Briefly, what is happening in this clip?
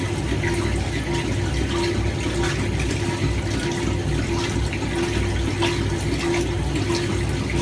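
1976 Hoover 620 top-loading washer agitating a load: water and clothes sloshing in the tub over a steady motor and drive hum with a faint regular pulse.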